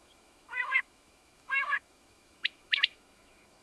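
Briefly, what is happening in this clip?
Quail calling.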